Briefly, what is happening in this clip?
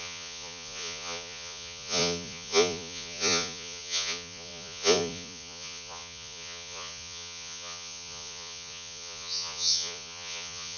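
Peanut crackers (peyek) of rice-flour batter sizzling steadily as they deep-fry in hot oil in a stainless steel wok.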